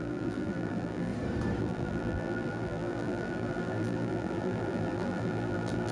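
Commercial gas wok burner running steadily under a wok of boiling liquid. A ladle clicks against the wok a few times near the end.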